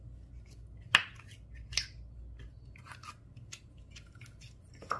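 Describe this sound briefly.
Slime mixed with mini balls being pressed and stretched by hand, giving scattered soft crackles and sticky pops.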